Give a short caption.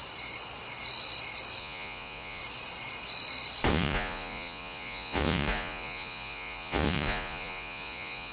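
Steady night chorus of crickets, a continuous high trill with a faint regular pulse.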